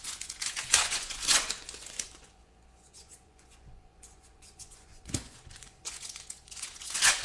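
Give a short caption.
Foil wrappers of 2016 Phoenix football card packs being torn open and crinkled, in three bursts, with a few light knocks in between.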